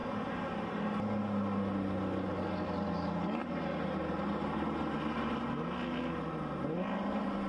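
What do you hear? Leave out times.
Engines of several cars lapping a road-racing circuit, overlapping one another, their pitch climbing and dropping several times as they accelerate and shift.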